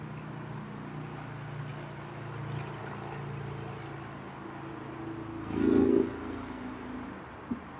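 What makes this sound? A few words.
vehicle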